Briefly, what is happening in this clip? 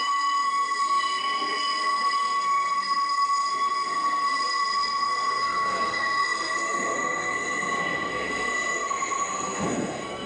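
New York City subway train running through a tunnel, heard from inside the car.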